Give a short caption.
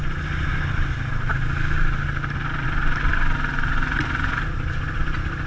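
Dirt bike engine running while riding a rough dirt track. The engine note rises and falls with the throttle, with louder swells several times along the way.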